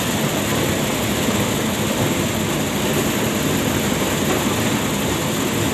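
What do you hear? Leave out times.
Gunung Biru corn combine harvester running steadily, its engine and threshing machinery heard up close at the grain outlet while shelled kernels pour out of the chute.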